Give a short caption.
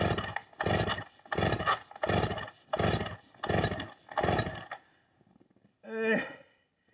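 Vintage Stihl 045 AV two-stroke chainsaw being pull-started over and over.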